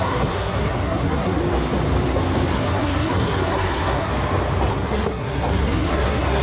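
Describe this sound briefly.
JR Shikoku 2000-series diesel multiple-unit cars pulling away and passing close by, their diesel engines running under power.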